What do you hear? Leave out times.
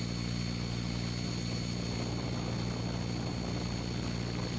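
Radio-controlled scale model helicopter running, heard from a camera on its own fuselage.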